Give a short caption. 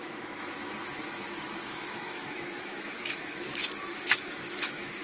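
Spaghetti being tossed and stirred through a creamy sauce in a nonstick frying pan: wet squelching.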